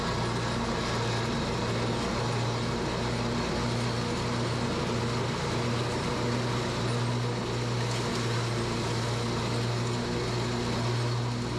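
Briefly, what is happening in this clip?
Scag Tiger Cat zero-turn riding mower running steadily at mowing speed, a constant engine drone as it cuts and mulches leaves.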